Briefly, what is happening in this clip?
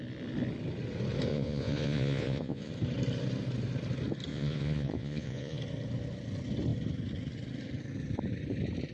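Motor vehicle engines, among them dirt bikes, running steadily with revs that rise and fall several times.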